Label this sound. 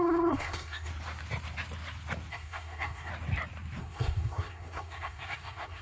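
puppy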